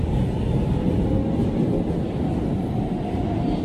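Brussels metro train pulling out of the station platform: steady rumble of wheels and running gear, with a thin motor whine that rises a little as it pulls away.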